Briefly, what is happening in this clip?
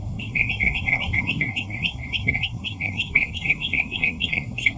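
Songbird chirping in fast trilled phrases, one after another with short gaps, over a steady low background rumble.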